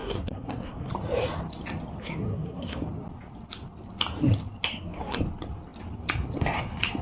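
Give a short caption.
Close-up mouth sounds of a person chewing a handful of rice and curry eaten by hand: irregular wet clicks and smacks throughout.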